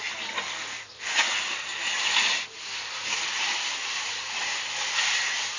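Rough hissing scrape of a long straightedge being drawn across cement render on a wall, in long continuous strokes broken by two short pauses near the start.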